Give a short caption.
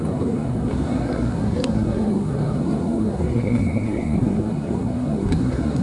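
An engine running steadily with a low, even drone that holds the same pitch throughout. A few faint clicks sound over it.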